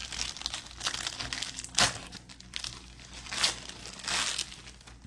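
Paper trading-card pack wrapper being torn open and crinkled in the hands, a run of crackly rustles with two sharp, loud tears about two seconds in and again a second and a half later.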